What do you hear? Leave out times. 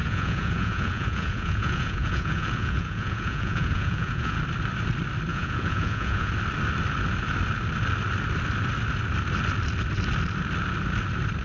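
A motorcycle running at steady cruising speed, heard through an action camera's microphone as a loud, unbroken rush of wind noise over the engine and road noise.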